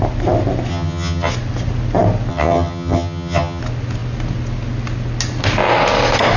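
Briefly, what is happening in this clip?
Small clicks, taps and scrapes of fingers and small tools handling parts of an opened iPhone 8 Plus, over a steady low hum.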